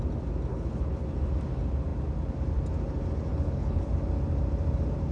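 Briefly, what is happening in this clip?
Mitsubishi Debonair driving at a steady pace, its engine and tyre noise heard from inside the cabin as a steady low rumble.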